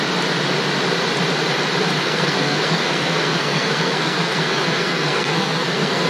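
Steady hiss of tyre and road noise inside a car's cabin while driving on a snow-covered road.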